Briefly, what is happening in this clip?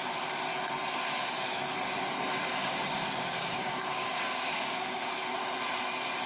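West Bend Poppery hot-air popcorn popper running steadily as a coffee roaster, its blower fan pushing hot air through a batch of roasting coffee beans, with a steady motor hum and a few faint ticks.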